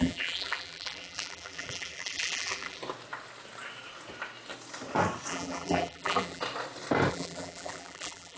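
Food frying quietly in skillets, a faint steady sizzle, with a few sharp knocks of a utensil against the pans. The loudest knocks come about five and seven seconds in.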